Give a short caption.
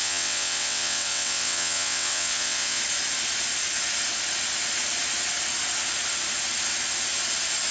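Sawmill machinery running with a steady, even noise, without distinct strokes or changes in pitch.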